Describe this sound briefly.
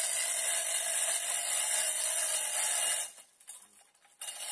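Chainsaw running steadily at high revs.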